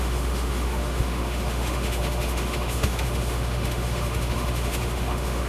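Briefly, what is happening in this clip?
Coin scraping the coating off a scratch-off lottery ticket, faint and steady.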